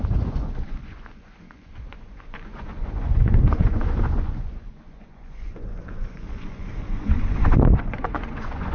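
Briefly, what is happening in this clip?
Mountain bike riding down a dirt trail: tyres rolling over dirt and rock, with knocks and rattles over bumps and wind rushing over the camera's microphone in repeated surges.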